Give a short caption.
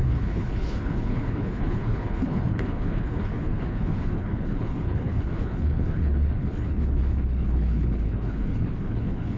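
Interior of a London double-decker bus on the move: steady low engine and road rumble throughout.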